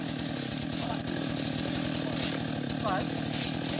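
Husqvarna two-stroke chainsaw idling steadily, not cutting, with no revving.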